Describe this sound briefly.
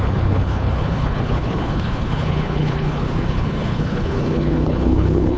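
Motorcycle running on Meerkat Norton-style exhausts while being ridden along a road. The exhaust note is steady, with its pitch stepping up and down several times as throttle and gears change, over a constant rush of wind and road noise.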